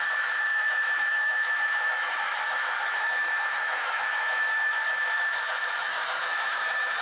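Model train running on the layout: a loud, steady hiss of mechanical noise with a steady high whine. Lower tones join in near the end.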